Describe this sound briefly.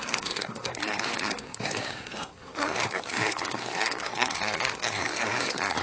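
Fishing reel being cranked as a hooked catfish is reeled in: a dense run of fast clicking that stops briefly a few times.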